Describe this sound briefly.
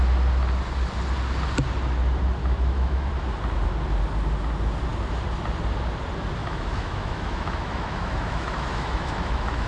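City road traffic on a rain-wet street.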